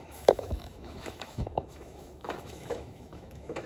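A few scattered light knocks and clicks, the sharpest about half a second in, from handling a Hoover upright vacuum before it is switched on; no motor is running.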